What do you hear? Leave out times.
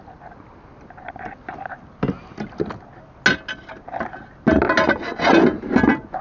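Kayak foot pedals and their drive being handled and fitted into place.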